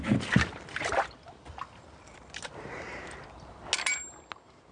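Knocks, thumps and scuffs of someone moving about in a foundation trench, loudest in the first second or so. About four seconds in comes a short metallic clatter with a faint ring as a steel skeleton cartridge gun is handled.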